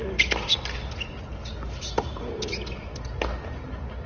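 Tennis ball knocking sharply about four times, bouncing on the hard court and meeting the racquet, over a low crowd murmur.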